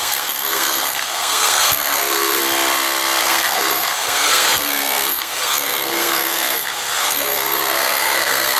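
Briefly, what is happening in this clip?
Metabo UHE 20 electric rotary hammer in chiselling mode, hammering old render off a masonry wall.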